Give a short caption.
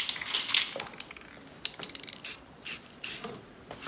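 Aerosol can of high-temperature primer spraying onto brake calipers.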